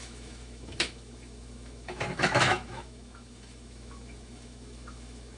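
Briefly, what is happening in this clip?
Kitchen clatter of dishes and utensils being handled.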